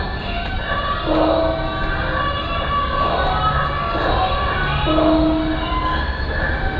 懋靈殿, Magong City - In the temple
In the temple, Small village, Traffic Sound
Penghu County, Magong City, 23 October, ~17:00